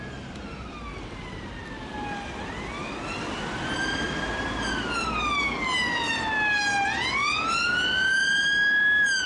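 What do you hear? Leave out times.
Police car siren on a slow wail.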